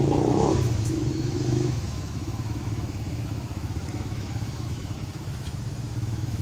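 A small engine running with a steady low drone. It is louder for the first two seconds, then drops and carries on more faintly.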